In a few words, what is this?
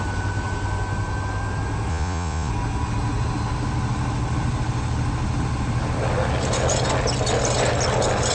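toilet paper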